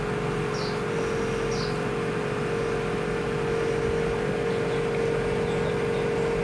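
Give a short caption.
Aquarium air pump and filter running: a steady hum with a hiss of bubbling water.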